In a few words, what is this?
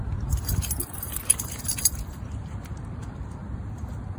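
collar tags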